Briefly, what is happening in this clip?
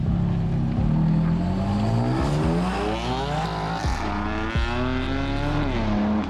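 BMW coupe accelerating hard from a launch.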